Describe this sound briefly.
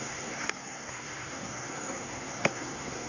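Steady hiss and sizzle of a hamburger patty frying on low heat in a Jetboil fry pan over its gas burner, with three sharp clicks.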